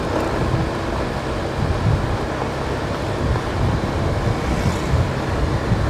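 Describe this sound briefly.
Wind buffeting the microphone while moving along a road, a loud, uneven low rumble with the hiss of travel over it.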